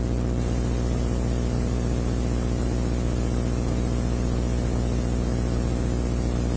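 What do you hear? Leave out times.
A steady low hum with many fixed overtones under a layer of hiss, unchanging throughout.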